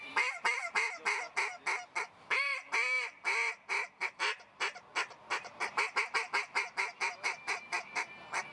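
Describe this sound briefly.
J.J. Lares T1 duck call blown by a championship caller.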